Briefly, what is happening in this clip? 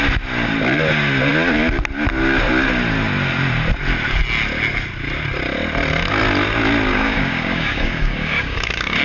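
Motocross dirt bike engine revving hard and easing off again and again as it runs along the track, with wind noise and sharp knocks from bumps.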